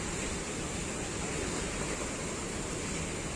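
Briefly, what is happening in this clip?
Water released through the open sluice gates of a masonry dam, rushing and churning as whitewater in the river below, a steady unbroken noise.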